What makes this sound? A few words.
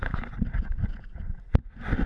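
wind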